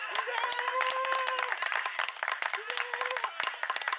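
Several people clapping irregularly, with drawn-out shouted calls from voices over the claps.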